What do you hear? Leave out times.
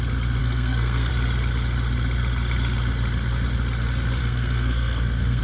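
Mercedes-AMG E63's twin-turbo V8 idling steadily.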